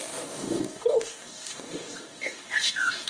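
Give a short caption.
Newborn corgi puppies squeaking and whimpering in short, high cries, several falling in pitch.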